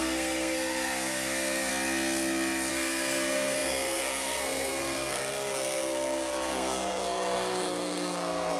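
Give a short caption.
Small-block gas V8 in a pulling truck, run at high revs under full load while it drags a weight-transfer sled.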